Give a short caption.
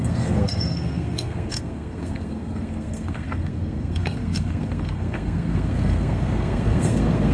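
Scattered metallic clinks and clicks, some briefly ringing, as steel clutch pressure-plate springs and parts are handled and set into their seats on a cast-iron pressure plate, over a steady low mechanical hum.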